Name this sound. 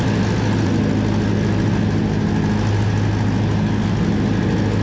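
combine harvester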